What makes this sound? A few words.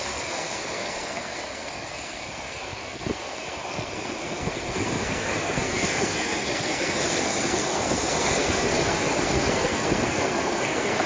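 ocean surf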